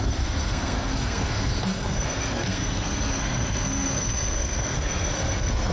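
NS double-deck electric train rolling slowly along the platform: a loud, steady rumble of wheels and running gear with a thin steady high tone over it and a few sharp clicks.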